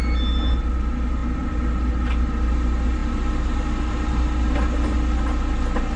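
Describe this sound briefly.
Steady low rumble of a running engine, with a steady hum and a few faint clicks.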